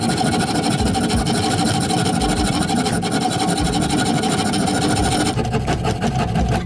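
Saw cutting through a walnut handle blank, a steady continuous sawing noise whose high part thins out about five and a half seconds in.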